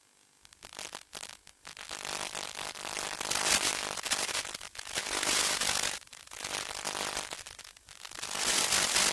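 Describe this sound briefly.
Radio static from an analog FPV video receiver's audio channel.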